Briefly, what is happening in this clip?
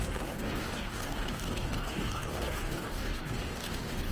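Water from the bamboo spouts of a temizuya purification fountain falling in thin streams into its stone basin, a steady running and splashing.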